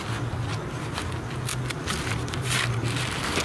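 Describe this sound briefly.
Plastic wrapper of a compressed peat moss bale crinkling and rustling as it is slit open and pulled off.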